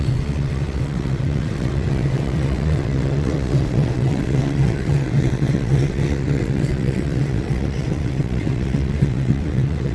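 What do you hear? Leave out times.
Freight train cars rolling past at steady speed: a continuous low rumble of steel wheels on the rails.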